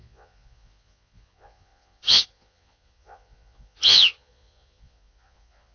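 Two short, loud animal calls about two seconds apart, each a sharp high cry falling in pitch, the second a little longer than the first.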